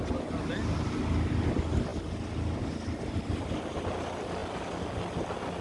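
A motorboat's engine running steadily, with wind buffeting the microphone.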